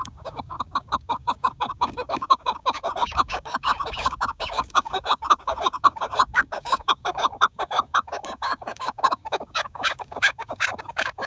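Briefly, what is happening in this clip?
Chukar partridges calling.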